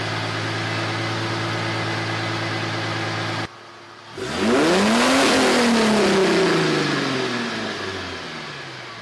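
1996 Ford Mustang's 3.8 L 90-degree V6 running through its stock single 2-inch exhaust: a steady idle, then after a sudden break, one rev that climbs quickly and falls back slowly to idle.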